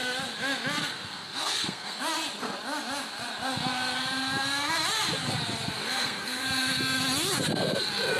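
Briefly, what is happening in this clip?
Kyosho Inferno MP7.5 nitro RC buggy's small glow engine running and revving up and down as it laps, its pitch rising and falling with the throttle.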